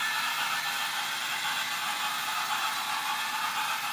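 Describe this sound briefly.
Toy train on a ring of track mounted around a Christmas tree, running with a steady high-pitched motor whir.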